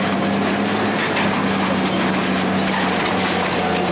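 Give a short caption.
Metso (M&J) 4000-8 mobile pre-shredder running under load, its engine humming steadily and dipping slightly in pitch now and then, while wooden railway sleepers crack and splinter in the shredder.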